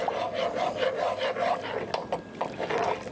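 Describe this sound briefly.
A spoon stirring and scraping inside a saucepan as roux is worked into hot milk to thicken a béchamel.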